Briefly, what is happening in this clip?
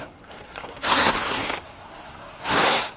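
Cardboard shipping wrap being torn open and peeled off a long plastic part, rustling and crumpling in four loud bursts.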